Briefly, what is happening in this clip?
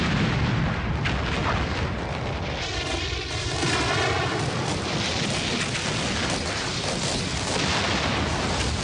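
Artillery bombardment: heavy guns firing again and again, the blasts running together into a continuous rumble.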